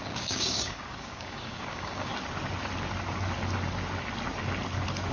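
Bamboo-shoot stew simmering in a wok, bubbling as it comes to the boil, with a short loud burst of noise about half a second in.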